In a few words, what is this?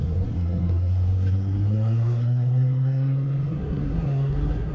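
car engine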